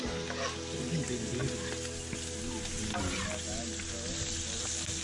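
Beaten eggs sizzling in a skillet while a spatula stirs them around the pan. There is a steady frying hiss with a few sharp clicks.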